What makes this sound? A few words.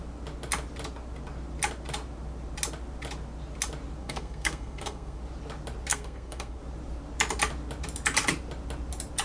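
keyboard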